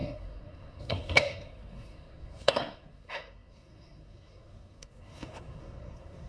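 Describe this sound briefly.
Metal clinks and light knocks from a brake caliper and screwdriver being handled and fitted over a brake disc: about half a dozen short, sharp clinks, irregularly spaced.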